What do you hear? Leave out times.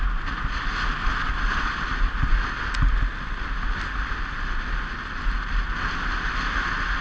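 Sports toboggan runners hissing steadily over the snow of a toboggan run, with low rumble and irregular knocks from bumps in the track.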